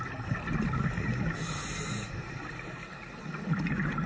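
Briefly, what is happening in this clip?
Scuba diver breathing through a regulator underwater.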